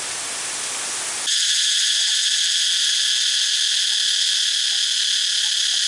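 A steady, even hiss that cuts off suddenly about one and a half seconds in, giving way to a louder, steady insect chorus buzzing at several high pitches at once.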